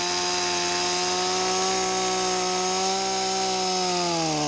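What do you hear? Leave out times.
Stihl two-stroke chainsaw running at high revs while plunge-cutting a mortise into a log.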